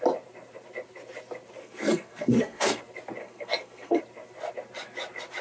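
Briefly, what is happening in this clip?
Hands working a thin wooden archtop guitar top on a workbench: light rubbing and scattered taps.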